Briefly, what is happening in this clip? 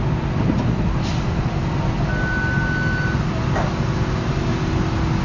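SBF VISA spinning coaster car rolling out of the station and climbing toward its drop: a steady low rumble of the wheels on the steel track, with scattered clicks and rattles.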